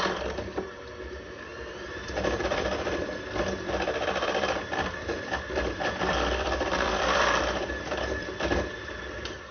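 Electric mixer running, its beaters churning cream cheese and buffalo wing sauce. The motor swells and eases several times, then winds down and stops shortly before the end, followed by a sharp click.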